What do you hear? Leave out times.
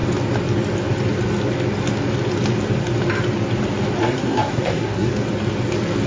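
Onion chunks, garlic and green bell pepper sizzling as they fry in oil in a non-stick pan. A spatula stirs them, with scattered light clicks and scrapes against the pan. A steady low hum runs underneath.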